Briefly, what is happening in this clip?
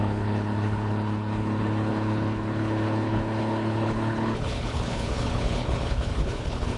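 Mercury tiller outboard on an aluminum jon boat, throttled up and under way.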